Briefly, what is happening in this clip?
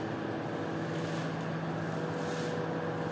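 A hose sprays and splashes water onto a soaked, foamy carpet over a steady motor hum.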